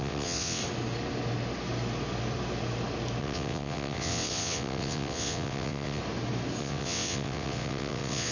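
Several short hisses of steam from a hose-fed tailor's steam iron as suit cloth is pressed, over a steady low hum.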